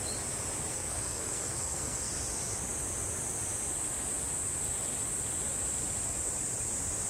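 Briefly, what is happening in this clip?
A chorus of insects singing: a steady high-pitched buzz that shifts slightly in pitch and level now and then.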